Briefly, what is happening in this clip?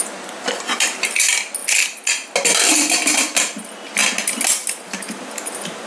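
Aluminium pressure cooker being closed.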